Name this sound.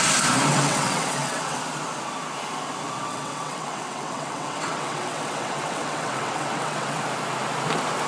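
car engine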